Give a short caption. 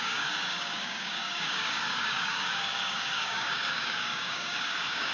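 Upright bagless vacuum cleaner running on carpet.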